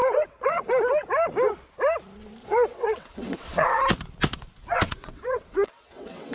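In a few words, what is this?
dog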